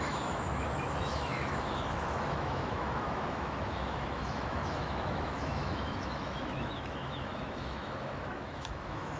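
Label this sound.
outdoor ambience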